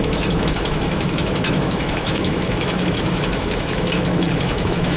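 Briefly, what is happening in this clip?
Bicycle in motion: steady tyre and road noise with dense rattling, ticking clicks throughout and a faint low hum under it.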